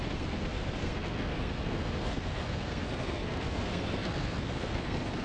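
Wind buffeting the microphone of a camera filming from a moving motorbike: a loud, steady rush, heaviest in the low end, with vehicle noise underneath.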